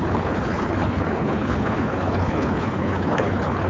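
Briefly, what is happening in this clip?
Steady outdoor ambience dominated by a low, even hum of distant motor noise, with a few faint chirps and a couple of faint clicks.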